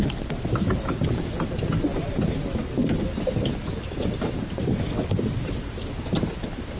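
Light, irregular knocks and clicks over a low rumble: footsteps and camera handling of someone walking along a floatplane dock.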